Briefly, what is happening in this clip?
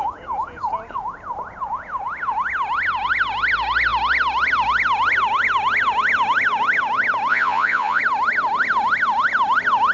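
Vehicle siren on a rapid yelp.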